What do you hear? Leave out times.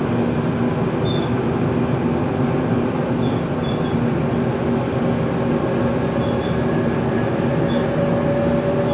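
Interior of a Z 8800 (Z2N) suburban electric train's motor car under way: steady rumble of wheels on rail, with the whine of the chopper-controlled traction motors rising slowly in pitch as the train picks up speed. A few sharp clicks from the track are heard.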